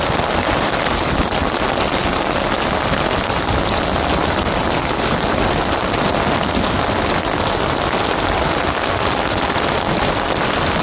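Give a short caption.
Heavy rain pouring down steadily, a dense, even hiss of countless drops.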